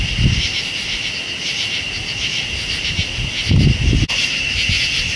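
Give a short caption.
Chorus of night insects: a steady high-pitched trill with a fast pulsing shimmer above it. Occasional low rumbles on the microphone.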